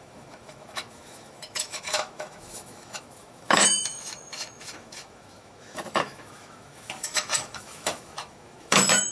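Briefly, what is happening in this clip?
Metallic clicks and light knocks from a child's bike's loosened front wheel being handled in the fork.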